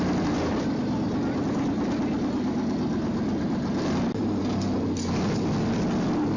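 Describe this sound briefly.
Monster truck's big engine running loud under load as the truck climbs onto and crushes a car.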